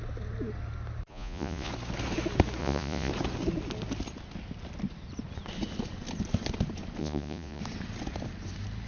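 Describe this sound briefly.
Racing pigeons cooing in plastic transport crates. Their feet and wings make many small clicks and scratches on the crate plastic.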